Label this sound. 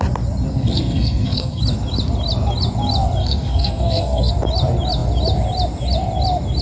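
bird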